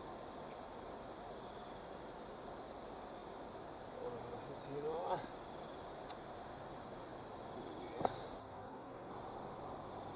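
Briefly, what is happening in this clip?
Steady, high-pitched chirring of insects, over the low, even rush of river water.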